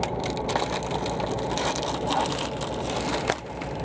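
Vehicle running with a steady low drone and constant rattling and clicking, with a sharper knock about three and a half seconds in, after which the sound drops a little.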